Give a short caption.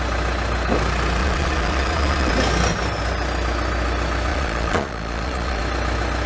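John Deere 310SG backhoe's four-cylinder diesel engine running.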